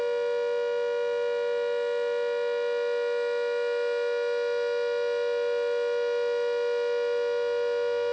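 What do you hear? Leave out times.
Castle Castings mechanical siren winding up from a standstill.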